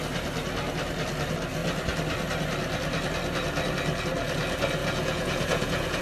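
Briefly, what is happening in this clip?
Tracked skid steer with a boom-mounted chainsaw pruner attachment running, a steady mechanical drone of engine and cutting head that grows gradually louder as the machine approaches.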